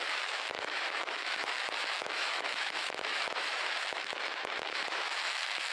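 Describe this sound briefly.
Aerial fireworks bursting.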